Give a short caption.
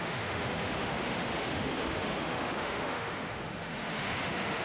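Gulf of Mexico surf washing onto the beach.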